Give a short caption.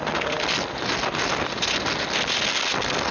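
Wind buffeting a phone microphone held out of a car window at highway speed, a loud rushing noise mixed with road and traffic noise.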